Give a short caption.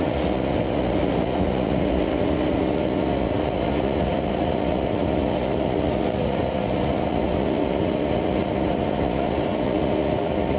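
Engine of a weight-shift microlight trike running steadily in cruise flight, a constant drone that holds the same pitch throughout.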